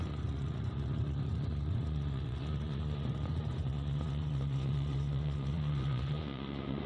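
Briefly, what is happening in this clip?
Motorcycle engine running steadily while riding along a road, with wind noise on the microphone.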